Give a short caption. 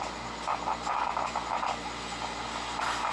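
Typhoon winds gusting in irregular surges, played back through a phone's small speaker, with a steady low hum underneath.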